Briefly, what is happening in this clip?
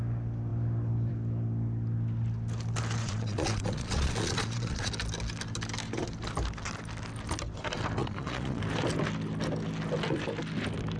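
The clear laminate sail of a US 12 sailboat luffing beside the microphone.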